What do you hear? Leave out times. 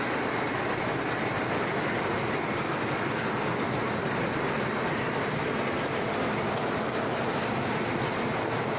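Processing machine running steadily, its rollers and conveyor giving a loud, continuous, dense clatter of many small impacts as the kernels pass through it.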